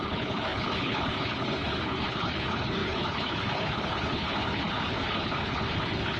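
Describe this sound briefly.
New Holland 480 tractor's diesel engine running steadily while it drives a wheat thresher through a long shaft, together with the steady whir of the thresher as straw is fed in. The sound is loud and unchanging.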